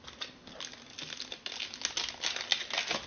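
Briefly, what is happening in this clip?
Foil wrappers of Select baseball card packs crinkling and tearing as the packs are ripped open one after another, in short bursts with brief pauses between them.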